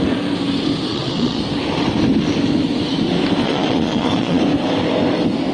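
A pack of BriSCA Formula 1 stock cars' V8 engines running at race speed around the oval, a steady, dense mix of engine noise with no single car standing out.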